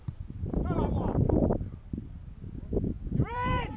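Men shouting across a football pitch: a short shout about a second in and a long, drawn-out call near the end. Under the first shout there is a loud rumble of microphone noise.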